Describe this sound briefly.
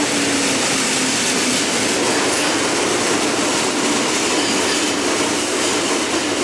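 JR 205-series electric multiple unit pulling into a station under braking, passing close by with loud wheel-and-rail noise.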